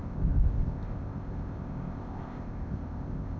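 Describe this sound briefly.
Car driving, heard from the car itself.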